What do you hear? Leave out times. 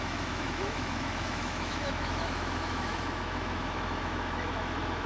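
Fire engine running steadily at pumping speed to feed a hose line, with the hiss of the water stream striking the burned van.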